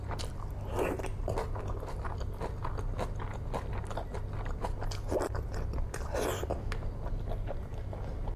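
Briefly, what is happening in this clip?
A person chewing mouthfuls of rice and egg curry eaten by hand, picked up close on a clip-on microphone: a steady run of small chewing clicks.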